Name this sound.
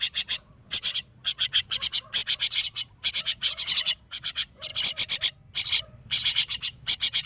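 myna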